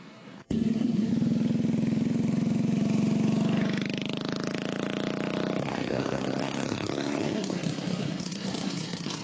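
A petrol engine running loud, cutting in suddenly about half a second in, with a rising rev about halfway through and a rougher, choppier running near the end.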